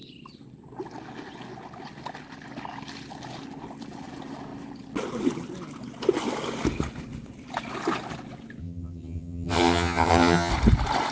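Water splashing and sloshing as a person wades through shallow river water, towing a small wooden boat by a rope. The splashing grows louder in the second half.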